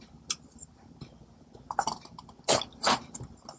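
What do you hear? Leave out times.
A knife cutting the seal on a phone's cardboard box: faint scattered clicks and scratches.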